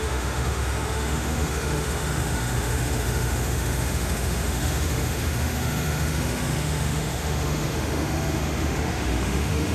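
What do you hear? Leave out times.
Diesel multiple-unit railcars pulling slowly away from the platform, their underfloor diesel engines running loudly under load as the cars roll past.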